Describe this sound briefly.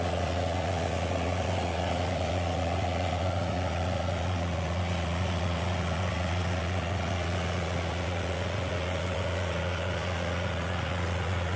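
Sonalika 750 tractor's diesel engine running steadily under heavy load, pulling a disc harrow through the soil, a constant deep drone with black smoke from the exhaust.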